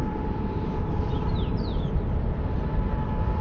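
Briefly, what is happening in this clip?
Wind buffeting the microphone.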